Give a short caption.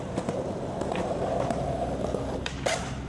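Skateboard on a concrete ledge: the wheels roll and the board clacks and knocks in a string of sharp clicks.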